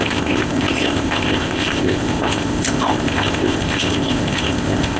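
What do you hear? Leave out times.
Close-miked chewing and eating of spicy stir-fried squid and udon noodles.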